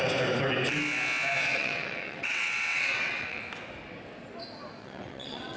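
Gymnasium scoreboard horn sounding twice, the first blast about half a second in and the second, slightly longer, a moment later, over a crowd cheering a made point and talking in the large hall.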